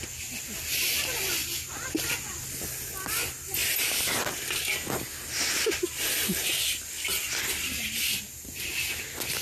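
Rustling and scraping of crumbly compost and soil as dark fertilizer is scattered by hand into a planting hole, with a few sharp knocks from handling and some faint voice sounds.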